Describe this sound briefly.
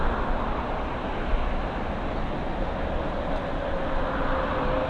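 Jet airliner engines roaring steadily.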